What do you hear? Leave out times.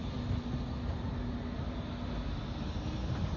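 Crotram TMK 2200 low-floor tram pulling away from a stop and passing close.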